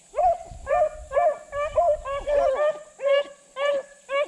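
Hunting dogs baying on a rabbit's trail: a run of short, pitched bawls, each rising and falling, about two a second, with some calls overlapping in the middle.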